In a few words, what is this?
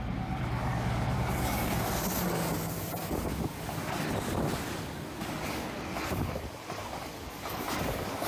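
freight train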